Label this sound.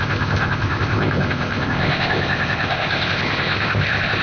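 machine hum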